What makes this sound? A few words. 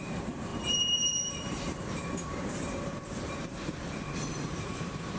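freight train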